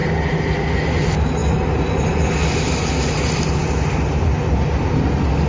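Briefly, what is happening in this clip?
Boat engine running steadily: a continuous low rumble with a steady hum.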